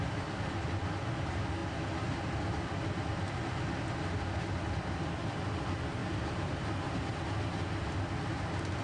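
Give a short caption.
Biosafety cabinet's blower fan running: a steady airflow rush with a constant hum.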